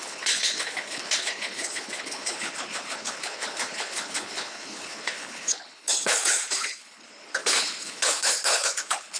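Rapid, irregular clicking and ticking, dense at first and breaking into short clusters of clicks with quiet gaps over the last few seconds.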